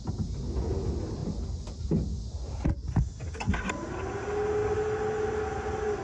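A few sharp clicks and knocks, then a small electric motor whine that rises, holds steady for about two seconds and falls away. It is the key-on whine heard just before the Ford F-59's 7.3L gas engine is cranked.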